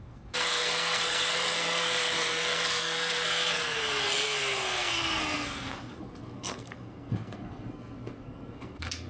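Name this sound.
angle grinder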